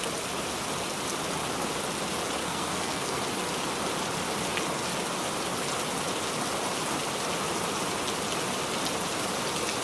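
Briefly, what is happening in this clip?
Steady rain falling and pattering on a surface, an even hiss with fine scattered drop impacts, no thunder.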